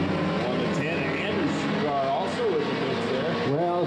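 Engines of a field of stock cars racing around an oval track, a steady drone, with a commentator's voice over it in the second half.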